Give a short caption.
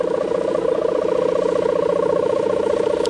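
Sendaren hummer on a flying pegon kite, its mika (plastic film) ribbon vibrating in the wind with the deep buzzing 'gerr' drone. The drone is loud and steady, wavering slightly in pitch.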